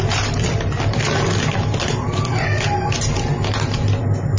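Plastic jelly-powder packet crinkling in scattered short crackles as the green jelly powder is shaken out of it into a steel pot of water, over a low steady hum.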